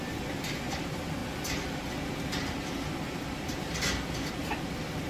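A steady low rumble with several light, short clinks of a metal utensil working in a pot of hot sanitizing water.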